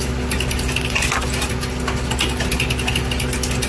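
Computer keyboard typing: scattered, irregular key clicks over a steady low hum.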